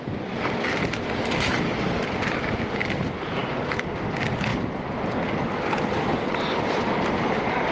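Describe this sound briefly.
Strong gusty wind blowing across a phone's microphone: a loud, steady rushing noise broken by several sudden buffets.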